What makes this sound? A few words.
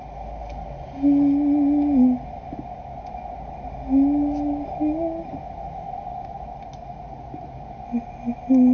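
humming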